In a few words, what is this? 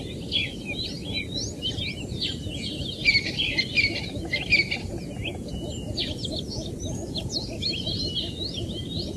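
birds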